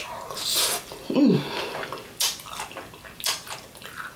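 Close-miked chewing and wet mouth sounds of someone eating a mouthful of sautéed cabbage, with a short falling "mm" about one and a half seconds in and a few sharp clicks after it.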